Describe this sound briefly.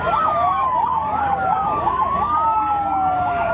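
Emergency vehicle sirens wailing over one another.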